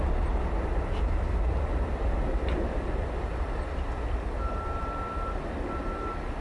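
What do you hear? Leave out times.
Boeing 737-700's twin CFM56-7B turbofan engines at takeoff thrust, a loud low rumble as the jet rolls down the runway and lifts off.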